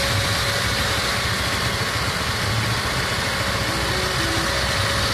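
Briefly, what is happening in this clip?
Sumitomo SH210 hydraulic excavator's diesel engine running steadily while the boom and bucket work, with a faint steady whine above the engine's hum.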